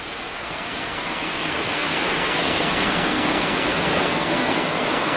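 Water rushing through a test loop's piping and a 90-01 pressure reducing valve, growing steadily louder as flow and inlet pressure build up in the system.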